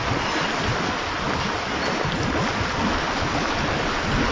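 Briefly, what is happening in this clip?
Sea water splashing and rushing, with wind buffeting the microphone in an uneven low rumble.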